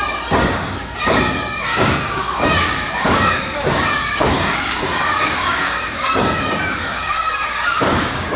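A small crowd in a hall, children's voices loudest, shouting and cheering over a run of sharp thuds that come about every half second to second, with a harder thud right at the end.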